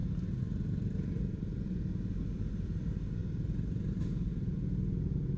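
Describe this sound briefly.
Dense motorbike and car traffic heard from inside a car moving slowly through it: a steady low rumble of engines and road noise, with motorbikes close alongside.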